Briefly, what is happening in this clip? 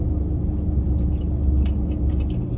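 Steady low hum of a car cabin with the windows shut, under a few faint clicks and scrapes of a metal fork in a small plastic dessert cup.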